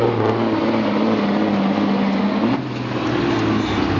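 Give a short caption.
Long-nose Peterbilt semi tractor's diesel engine running hard while it pulls a weight-transfer sled down a dirt track.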